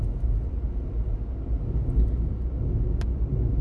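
Steady low rumble of a car's engine and tyres, heard from inside the cabin while driving through a tunnel, with one short click about three seconds in.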